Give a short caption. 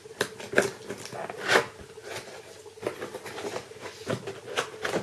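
A product box being opened and its packaging handled: irregular clicks, taps and rustles over a faint steady hum.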